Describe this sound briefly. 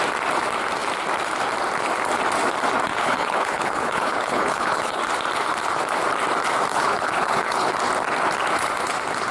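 Sustained audience applause, many hands clapping at a steady level.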